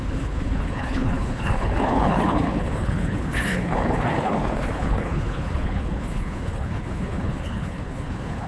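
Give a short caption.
Road traffic noise heard while driving through town streets.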